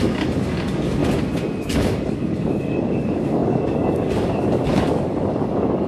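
Hong Kong double-decker tram running along its street track, heard from on board: a steady low rumble with irregular sharp knocks of the wheels on the rails, and a faint thin high whine from about one and a half to four and a half seconds in.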